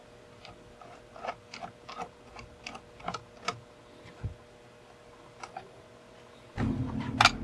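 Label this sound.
screwdriver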